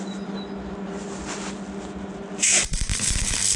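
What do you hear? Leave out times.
Wire-feed MIG welder arc crackling while welding steel, in two welds.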